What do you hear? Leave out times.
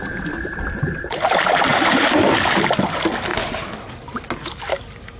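A hooked bass thrashing and splashing at the water's surface in irregular bursts.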